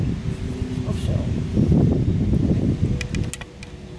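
Mostly speech: a short spoken question in Dutch over low wind rumble on the microphone. Near the end comes a quick run of four or five light clicks.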